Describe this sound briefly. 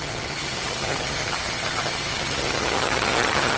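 Road and tyre noise of a car driving, swelling and easing, with short car-horn honks in quick clusters.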